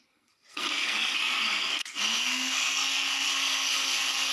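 Small electric mixer grinder switched on about half a second in, spinning up to a steady whine as it grinds a wet paste of green chillies, coriander, tamarind and ginger. It cuts out for a moment about one and a half seconds in, then starts again.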